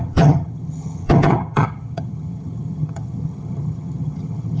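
Small hammer tapping a roll pin punch to drive the bolt catch roll pin into an AR-15 lower receiver: about five sharp metallic taps in the first two seconds, then a couple of faint ticks.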